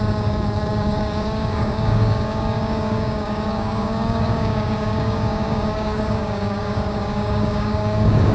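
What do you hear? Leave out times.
Blade 350 QX2 quadcopter's four brushless motors and propellers whirring steadily in flight, heard from the camera on board, their pitch wavering slightly as the motors adjust.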